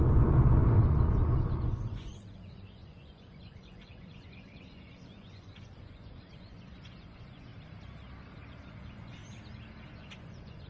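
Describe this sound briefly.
Car driving on a paved country road.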